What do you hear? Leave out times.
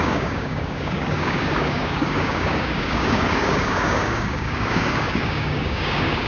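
Sea waves breaking and washing up on the shore at the water's edge.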